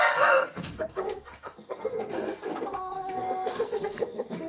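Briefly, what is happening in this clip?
Aseel game roosters crowing.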